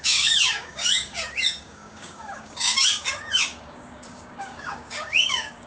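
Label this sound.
magpie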